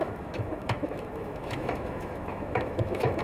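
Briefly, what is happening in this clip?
Metal knife and tongs clinking and scraping against a steel tray as slices are cut from a stacked doner, with scattered sharp clicks.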